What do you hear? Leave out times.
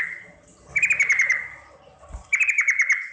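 Yellow-vented bulbul (trucukan) calls, presented as a female's lure call to males.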